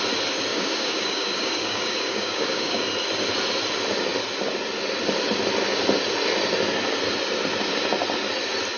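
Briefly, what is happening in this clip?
Electric hand mixer running at high speed, its beaters whipping cream cheese, butter and powdered sugar in a glass bowl, a steady motor noise with a thin whine.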